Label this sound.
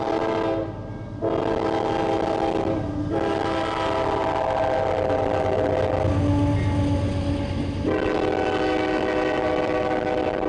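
train horn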